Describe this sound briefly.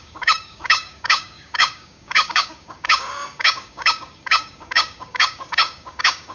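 Male green junglefowl giving its lure call.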